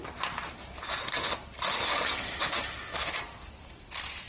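Metal oil filler cap being screwed back onto an engine's cam cover by a gloved hand: a run of short, irregular scrapes and clicks of the cap and threads, with glove rubbing.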